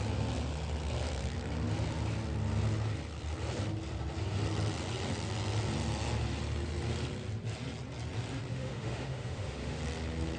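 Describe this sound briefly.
Several compact demolition-derby cars' engines revving and running hard together, pitch rising and falling as the cars rev. Occasional bangs of cars hitting one another come through the engine noise.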